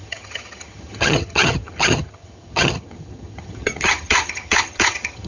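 Close airsoft gunfire: single sharp cracks fired one after another, about a third of a second apart, in two strings of about four.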